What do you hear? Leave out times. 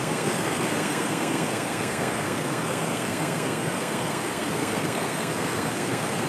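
Flowing river water, a steady even rushing with no breaks.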